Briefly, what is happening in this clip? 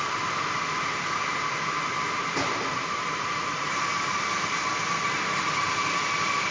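Circular looms weaving polypropylene sack fabric: a loud, steady machine din with a high whine.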